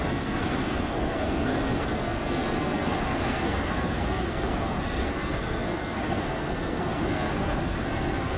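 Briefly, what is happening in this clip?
BNSF freight train rolling past, a steady rumble of wheels on rail that doesn't let up.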